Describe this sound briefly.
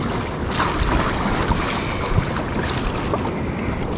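Wind buffeting the microphone over choppy seawater sloshing and splashing around a kayak, with a few sharp knocks from gear on the deck.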